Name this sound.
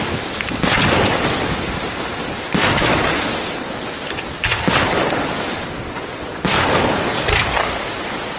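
fireworks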